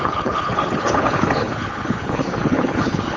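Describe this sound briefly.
Motorcycle engine running as the bike rides along a rough dirt track.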